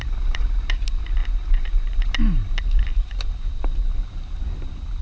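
Knocking and handling noise aboard a small fishing boat: scattered light clicks and knocks over a constant low rumble, with a short falling creak about two seconds in.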